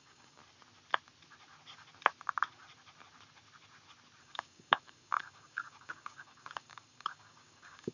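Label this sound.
stylus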